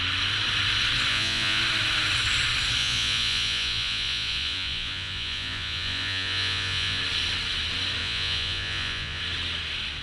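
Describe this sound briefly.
2009 Arctic Cat Z1 Turbo snowmobile's turbocharged 1,056 cc four-stroke engine running under way, its pitch rising and falling with the throttle over a steady rushing noise.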